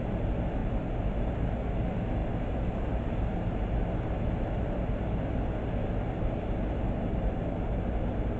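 N-scale model coal train rolling past on the layout track: a steady low rumble of the cars' wheels on the rails, with a faint hum underneath.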